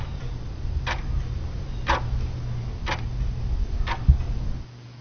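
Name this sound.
clock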